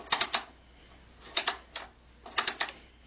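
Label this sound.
ratcheting screwdriver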